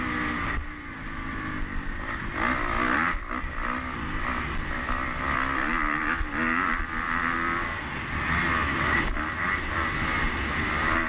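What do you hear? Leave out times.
Kawasaki KX250 motocross bike's engine revving up and down as it is ridden hard around a dirt track, with short drops where the throttle is shut, heard from an onboard camera with wind rumbling on the microphone.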